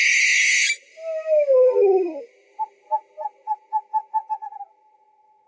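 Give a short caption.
Owl calls.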